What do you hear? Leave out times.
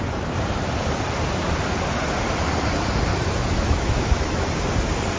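Mountain river rushing and cascading over granite boulders.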